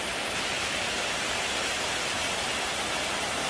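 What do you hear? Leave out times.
Heavy tropical rain falling steadily on foliage and rooftops, a constant even hiss with no let-up.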